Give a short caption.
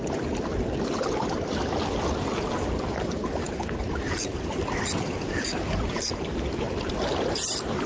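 Seawater lapping among breakwater rocks, with wind on the microphone.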